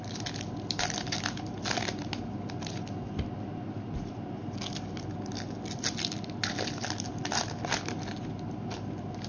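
Foil trading-card pack wrappers crinkling and tearing as they are peeled open by hand, in irregular bursts of crackle.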